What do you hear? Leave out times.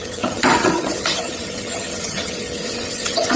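Onions, green chillies and capsicum frying in oil in a nonstick pan, sizzling steadily as powdered spices are added.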